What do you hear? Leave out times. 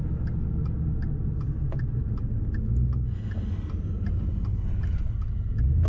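Ford F-150 SVT Raptor driving, heard from inside the cab.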